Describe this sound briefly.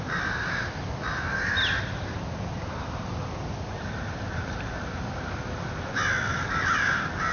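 Crows cawing in repeated calls, mobbing a perched bald eagle.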